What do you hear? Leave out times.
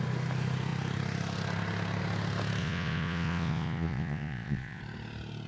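Propeller airplane passing overhead.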